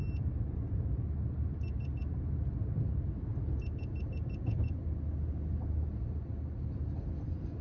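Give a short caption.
Steady low road and engine noise inside a Fiat 500's cabin at freeway speed.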